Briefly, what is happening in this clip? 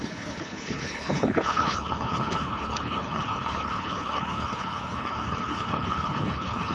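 A vehicle's engine running with road and wind noise, heard from on board as it travels along a dirt road, with a steady whine over a rumbling drone.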